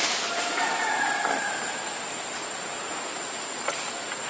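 Outdoor ambience: a steady hiss with a thin, high, unbroken whine. A burst of crackling rustles comes in the first half-second, and a faint pitched call about half a second in.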